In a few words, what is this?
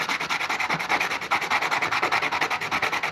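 stone sanding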